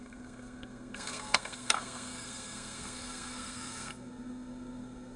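Slot-loading DVD drive built into a GPX TDE1380 TV ejecting a disc: the loading motor and gears whir for about three seconds, with two sharp clicks near the start, then stop as the disc is pushed out of the slot. The drive is misbehaving, falsely sensing a disc and trying to load one.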